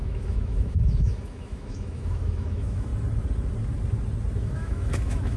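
Outdoor ambience: a steady low rumble with a few faint, short bird chirps. A low thump comes about a second in, and a sharp click about five seconds in.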